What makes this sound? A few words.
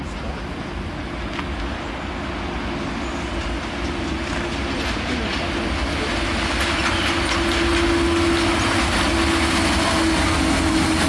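freight train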